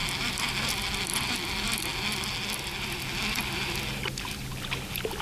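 Boat's outboard motor running steadily at trolling speed, a constant low hum with water and wind noise over it, and a few faint clicks in the second half.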